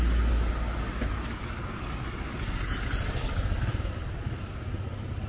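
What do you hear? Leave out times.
Street traffic.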